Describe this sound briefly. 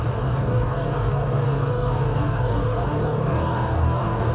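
Pure Stock dirt race car's engine running hard under racing load, heard from inside the cockpit, its pitch rising and falling again and again.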